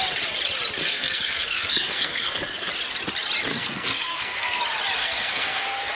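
A squealing tone that slides slowly down and back up in pitch several times, over a loud, dense wash of noise like crowd hubbub.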